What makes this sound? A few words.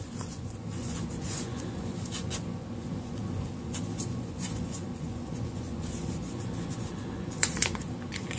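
tape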